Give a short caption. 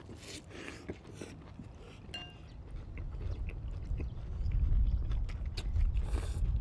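People eating noodles and fresh kimchi: several long, noisy slurps of noodles, with chewing, crunching and small clicks between them.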